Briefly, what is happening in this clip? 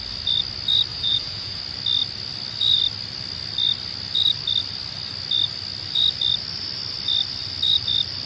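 Field crickets: a steady high trill from the chorus.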